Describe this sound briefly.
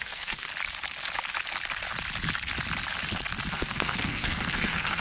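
Fish pieces deep-frying in hot oil in an iron pan over a wood fire: a steady, dense sizzle full of fine crackles.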